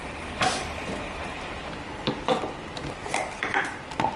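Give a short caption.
Light household handling noises: scattered sharp clicks and taps of small objects being picked up and set down, with soft rustling between them.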